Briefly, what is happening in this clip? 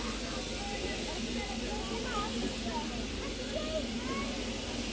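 A4 Pacific steam locomotive 60007 Sir Nigel Gresley standing at the platform, hissing steam.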